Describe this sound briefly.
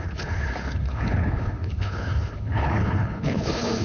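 A person breathing hard and gasping, out of breath after a swim, over rustling and a steady low rumble.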